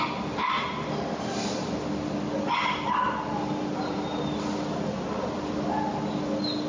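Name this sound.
dog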